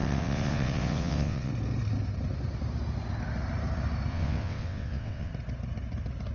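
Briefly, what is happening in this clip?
1977 Harley-Davidson Electra Glide's carbureted shovelhead V-twin, built up to 93 cubic inches, running and being revved. It pulls away with rising sweeps as it goes up through the gears.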